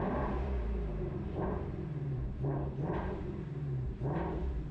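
Shelby GT350's 5.2-litre flat-plane-crank V8 running and blipped in a series of short revs, the engine note swelling and falling back about every second or so, heard from inside the cabin. It cuts off suddenly near the end.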